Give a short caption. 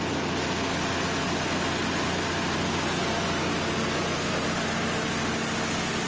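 Caterpillar/Olympian G60F3 60 kW gas generator set with its Ford WSG-1068 V10 engine running steadily at its 1800 rpm generator speed, a constant low engine hum.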